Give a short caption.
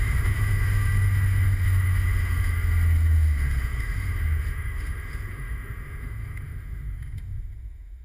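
Driving noise of a 2009 MINI John Cooper Works, its turbocharged four-cylinder exhaust and road rumble heard from a camera on the rear bumper.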